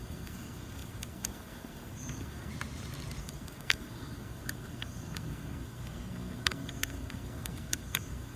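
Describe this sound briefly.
Small screwdriver tightening the screws of an aluminium Raspberry Pi case: scattered light clicks and ticks as the tip turns in the screw heads, over a steady low background rumble.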